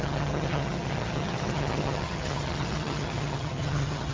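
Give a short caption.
Pickup truck driving slowly through shallow running water over a rocky stream bed, its tyres splashing, with a low engine hum that comes and goes and wind on the microphone.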